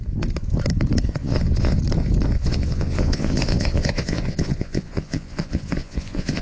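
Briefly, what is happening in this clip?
Camera strapped to a dog's back, jostled as the dog trots and runs down a dirt path: rapid irregular knocks and rattles over a low rumble.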